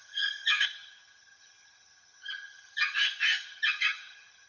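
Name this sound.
parrot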